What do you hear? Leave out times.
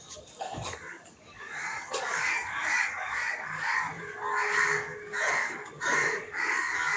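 Crows cawing: a couple of calls early on.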